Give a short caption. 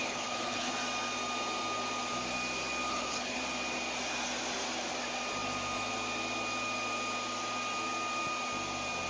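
Loud, steady whooshing of a small motor-driven fan, with a steady high whine.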